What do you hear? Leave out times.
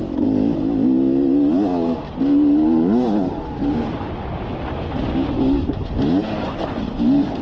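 Beta RR 300 two-stroke enduro motorcycle engine, heard from on board, revving up and dropping back again and again as the bike is ridden hard along a dirt track.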